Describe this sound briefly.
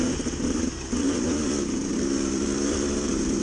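Dirt bike engine under way, its revs rising and falling continually as the throttle is worked over the trail. There are short dips where the throttle is rolled off.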